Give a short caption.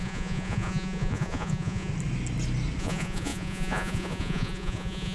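Two kittens eating wet food from a plate, with small scattered clicks of chewing and licking over a steady low hum.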